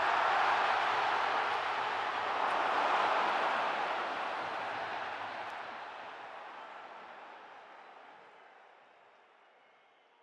Soundscapes > Other
CRWDReac-SOCCER Millerntor Stadium Crowd Reaction Chance Missed 01 PHILIPP FEIT FCSP 29.546 Sound Of Sankt Pauli
Several authentic live recording from FC St. Pauli’s Millerntor Stadium, capturing the collective reaction of 29,546 fans to a narrowly missed scoring opportunity.
Football, Missed, Soccer, Chance, Reaction, Crowd, SanktPauli, Stadium